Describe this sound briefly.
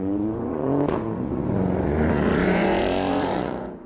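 A car accelerating hard.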